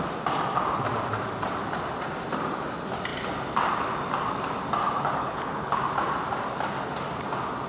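Horse's hooves clip-clopping at a walk, an uneven run of short knocks. The horse is sound, with no lameness in its gait.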